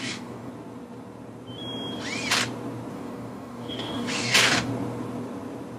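Cordless drill/driver run in two short bursts about two seconds apart, each a brief motor whine ending in a sharp whirring burst, after a small click just after the start.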